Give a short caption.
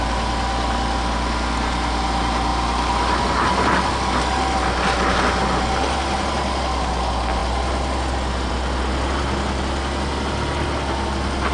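Range Rover L405 engine running under load as the SUV crawls up a steep sandy slope, with a steady low hum and a few swells where it works harder.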